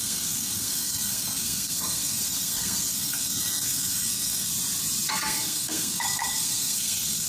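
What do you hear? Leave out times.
Chicken pieces frying in a wok of soy sauce and chillies over a gas flame: a steady sizzling hiss.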